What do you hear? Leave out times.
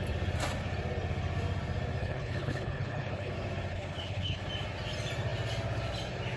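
Birds chirping in quick rapid series.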